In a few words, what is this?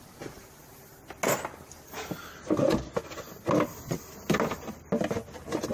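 power tool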